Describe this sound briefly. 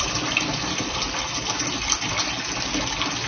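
Shrimp sizzling in sauce in a hot pan.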